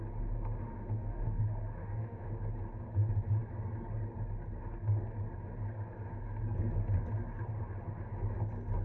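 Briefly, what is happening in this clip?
Steady rumble of a ride-on miniature railway train rolling along the track, its wheels running on the rails close to a camera mounted low on the caboose.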